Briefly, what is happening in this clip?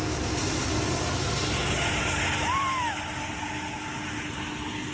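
Freight train cars rolling past close by: a steady rumble and clatter of steel wheels on the rails.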